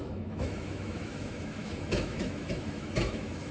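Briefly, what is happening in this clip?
Utensils knocking against plates and bowls during a meal.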